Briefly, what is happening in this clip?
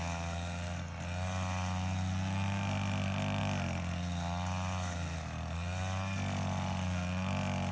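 Petrol brush cutter's small engine running at high speed while cutting grass.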